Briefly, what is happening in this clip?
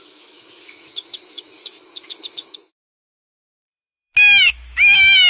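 Red squirrel gnawing on food held in its paws: a soft scraping broken by many sharp clicks of teeth.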